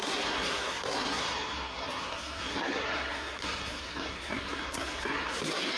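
Tennis rally: a tennis ball is struck by racquets and bounces on the court, making a series of sharp pops. Each pop rings with a long echo from the large hall, and the loudest hits come a little over half a second in and near the end.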